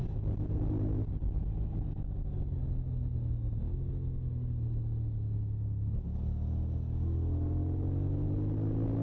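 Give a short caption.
Yamaha TDM 900's parallel-twin engine pulling hard while being ridden, the pitch climbing as it revs up and dropping sharply at each upshift, several times through the gears.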